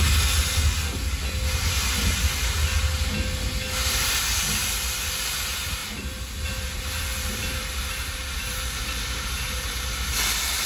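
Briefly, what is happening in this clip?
0-6-0 steam locomotive venting steam with a loud hiss that swells and eases several times.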